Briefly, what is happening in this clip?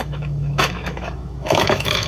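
Earrings and other small hard jewellery pieces clicking and rattling as they are handled in a container. There are a few scattered sharp clicks.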